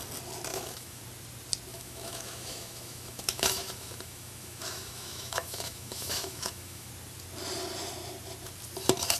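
Sharpie marker tracing on a plastic cup: faint, scattered scratchy strokes, with a few sharp clicks and taps as the cup is handled and turned.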